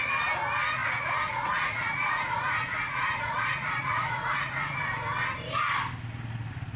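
A group of schoolchildren shouting together for about six seconds, ending with one loud shout, after which the voices stop.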